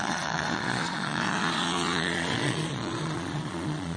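Motor vehicle engine running close by, a steady hum, with a hiss over the first couple of seconds.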